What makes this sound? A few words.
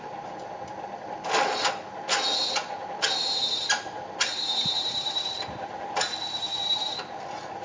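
drill press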